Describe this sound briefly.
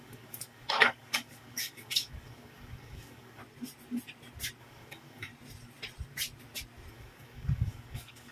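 Plastic bottles of liquid being set down one after another on a table: scattered sharp knocks and clicks at irregular intervals.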